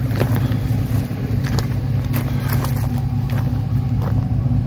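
Work truck's engine idling steadily, a low even hum.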